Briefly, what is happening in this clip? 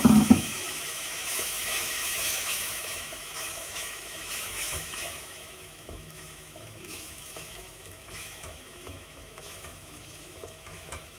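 Tomato and onion sauce sizzling in a metal pot as it is stirred with a wooden spoon.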